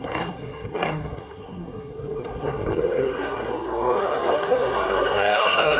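A car engine revving hard while the car slides in circles, its pitch climbing and then dropping sharply about five and a half seconds in, with tyres squealing on the pavement.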